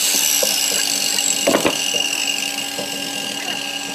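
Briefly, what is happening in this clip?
Makita circular saw cutting lengthwise through a thick hardwood slab, its high whine wavering in pitch as the blade works through the wood.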